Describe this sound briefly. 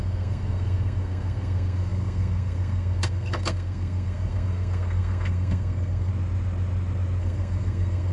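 Tractor engine running steadily under load, a constant low drone heard from inside the cab.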